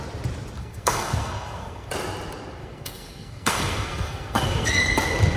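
Badminton rally in a large hall: rackets strike the shuttlecock in sharp cracks, roughly once a second and unevenly spaced. Near the end a brief high squeak comes from court shoes on the mat.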